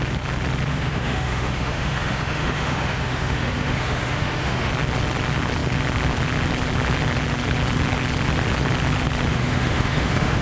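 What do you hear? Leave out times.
Tarot 680 Pro hexacopter's six brushless motors and propellers running in flight: a steady hum with a hiss that grows slowly louder.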